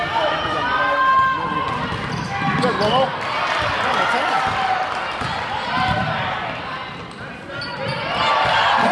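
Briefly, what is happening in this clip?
Basketball game in a gymnasium: a ball bouncing on the hardwood floor among the voices of players and spectators, all echoing in the large hall.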